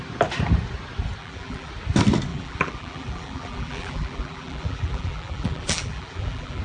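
A mallet knocking on a screwdriver held against the aluminum end cap of a Saginaw power steering gear box, to drive the cap into the housing. Three sharp knocks and a lighter one, the loudest about two seconds in.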